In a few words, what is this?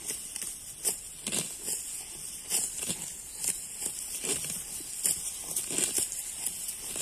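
grass tearing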